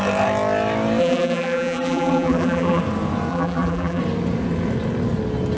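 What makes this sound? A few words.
race car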